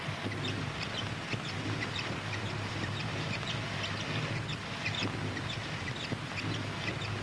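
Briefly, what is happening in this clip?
Experimental noise recording: a steady low hum under dense, irregular crackling and clicking.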